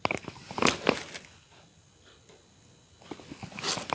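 A run of light clicks and taps as objects are handled on a desk, then a short quiet stretch and a few more small taps near the end.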